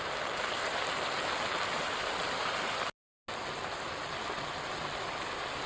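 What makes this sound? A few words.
wok cooking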